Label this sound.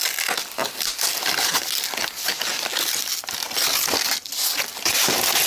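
packaging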